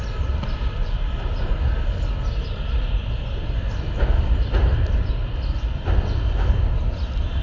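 Busy outdoor market ambience: a steady wash of background chatter and traffic noise over a heavy low rumble, with a few short louder sounds around the middle.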